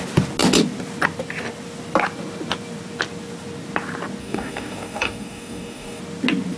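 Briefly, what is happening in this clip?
Small plastic toy pieces, the playset's oil drums and traffic cones, clicking and knocking as they are handled and set down on a wooden floor. Scattered light clicks.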